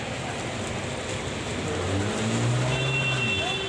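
Street traffic noise, with a vehicle engine swelling louder and fading between about two and three and a half seconds in.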